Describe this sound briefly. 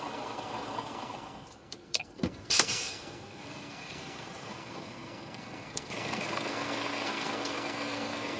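Scania truck's diesel engine idling, a steady low hum.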